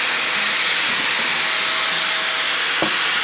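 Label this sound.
angle grinder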